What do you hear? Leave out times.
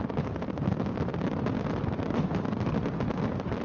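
Fireworks display: a dense, continuous barrage of shell bursts, bangs and crackling.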